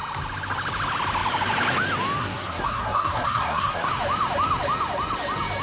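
Emergency-vehicle siren running: a fast warble that changes about two seconds in to a slower, repeating rise-and-fall yelp.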